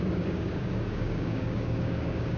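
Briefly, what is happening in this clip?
Scania N230UD double-decker bus's five-cylinder diesel engine running with road rumble, heard from the upper deck as a steady low drone.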